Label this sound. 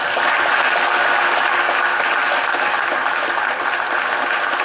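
applause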